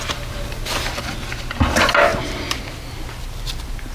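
Steel parts of an E4OD transmission's low-reverse clutch pack clinking as the drum and plates are lifted out of the transmission case: light rustling and handling, then a short clatter and one sharp, ringing metallic clink about one and a half seconds in.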